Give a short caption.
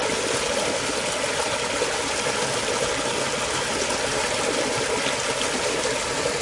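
Shallow muddy stream rushing over small rapids, a steady sound of running water.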